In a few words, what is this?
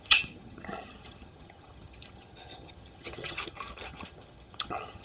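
glass clink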